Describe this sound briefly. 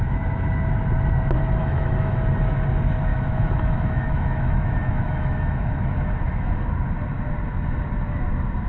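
A diesel-hauled double-stack intermodal freight train passing.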